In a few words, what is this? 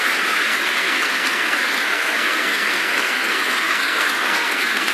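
applause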